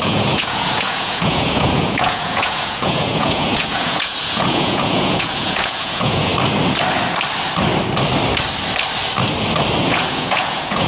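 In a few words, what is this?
tinikling poles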